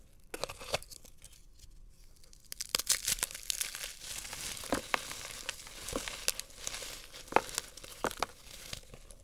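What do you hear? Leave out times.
Reformed blocks of baking soda, cornstarch and gym chalk being crushed and squeezed by hand in a bowl: dry crunching and crumbling made of many small sharp crackles, with a few short quieter pauses.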